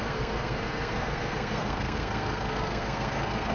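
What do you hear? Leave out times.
A truck engine idling steadily, with people talking in the background. The background sound changes abruptly several times.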